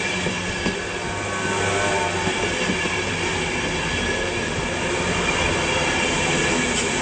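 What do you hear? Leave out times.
A Class 91 electric locomotive and its Mark 4 coaches passing close by.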